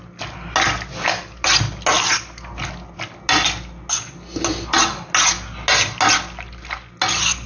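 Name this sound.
spoon and bowl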